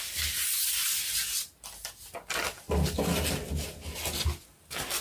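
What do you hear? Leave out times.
Colored paper being handled and cut with scissors: rustling, sliding paper and several longer cutting strokes in the first part.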